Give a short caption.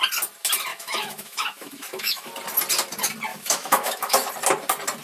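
Hand tools scraping over sand and mortar, with pieces of broken marble clinking and knocking together: a dense, uneven run of clicks and scrapes.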